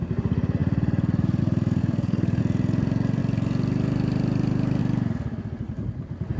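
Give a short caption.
Motorcycle engine running as the bike rides along, its note swelling and easing off a few times with the throttle.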